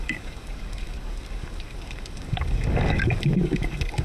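Underwater sound through an action camera's housing: a low, muffled wash of water with scattered sharp clicks. A louder swell of water sound comes about three seconds in.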